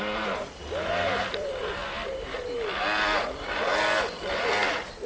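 Repeated animal calls, several overlapping, each rising and then falling in pitch, going on throughout.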